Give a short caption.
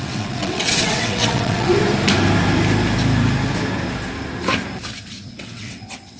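Hands kneading soft naan dough in a steel plate: the dough is pressed and worked, with a few sharp knocks of hand and dough against the steel spread through, and small taps in between. This is the kneading stage, after water has been mixed in a little at a time to bring the flour together into a soft dough.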